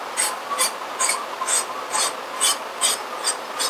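Wooden beard comb drawn repeatedly through a beard, working in beard balm: faint, short strokes, about two or three a second.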